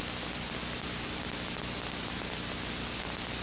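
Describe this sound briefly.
Steady hiss and low electrical hum from a videotape played back with no recorded sound, with scattered faint clicks and crackles.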